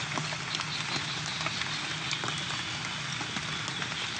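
Rain falling and dripping: a steady hiss with scattered, irregular drops tapping, one sharper tap near the end, and a faint steady high whine behind it.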